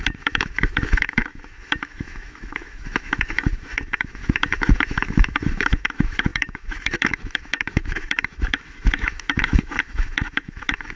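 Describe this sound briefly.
A dog galloping through snow, heard from a GoPro HD Hero 3+ strapped to its back: a rapid, uneven stream of thumps and crunches from the paw-falls and the camera jolting in its harness.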